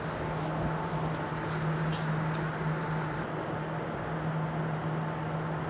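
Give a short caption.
Steady low hum of coating-lab machinery.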